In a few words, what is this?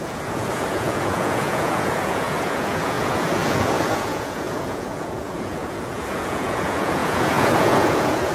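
wind and water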